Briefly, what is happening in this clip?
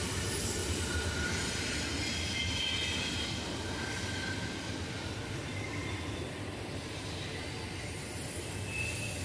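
Freight train rolling past: a steady rumble of the cars, with brief high squeals from the wheels, slowly growing quieter.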